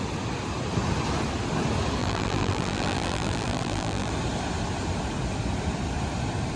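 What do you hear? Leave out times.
Rough sea surf breaking and washing in foam over a rocky shore: a loud, steady rush of water noise that swells and eases slightly with the waves.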